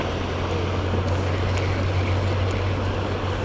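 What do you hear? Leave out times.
Steady rush of flowing stream water.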